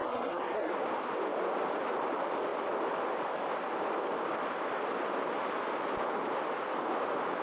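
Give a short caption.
Steady rush of wind and propeller noise picked up by the onboard camera of a long-range FPV aircraft in flight, with a faint steady motor whine underneath.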